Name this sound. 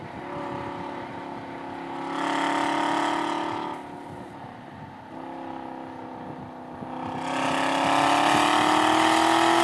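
car engine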